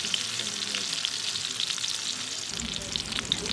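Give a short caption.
Ribeye steak sizzling hard in a cast iron skillet of bubbling fat beside diced bacon: a steady, dense frying hiss full of fine crackles. It is the sound of a hot sear browning the steak's outside.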